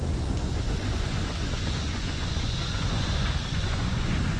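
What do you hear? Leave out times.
Steady wind buffeting a helmet camera's microphone at speed, mixed with tyre rumble on a dirt trail during a downhill mountain-bike run.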